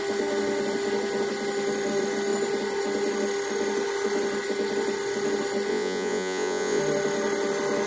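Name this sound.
lathe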